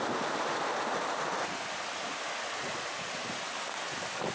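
Muddy floodwater rushing in a steady stream of runoff over a field and road, a rain-driven flash flood. It gets a little quieter about one and a half seconds in, and there is a short knock near the end.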